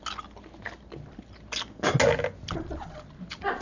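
Close-miked chewing of soft, taffy-like Hi-Chew candy: scattered wet mouth clicks and smacks, with a brief vocal sound about two seconds in.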